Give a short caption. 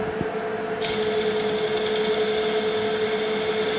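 Metal lathe spinning up.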